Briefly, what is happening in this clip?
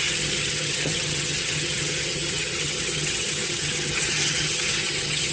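An oiled sirloin steak sizzling in a hot frying pan.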